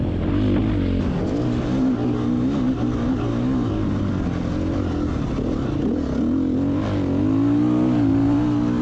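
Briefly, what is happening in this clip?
Off-road motorcycle engine running hard while riding in sand, its revs rising and falling again and again as the throttle opens and closes.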